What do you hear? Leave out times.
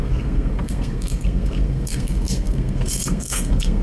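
Close-up sounds of cooked shrimp being peeled by hand and eaten: scattered short crackles and clicks as the shell is pulled off, over a low steady hum.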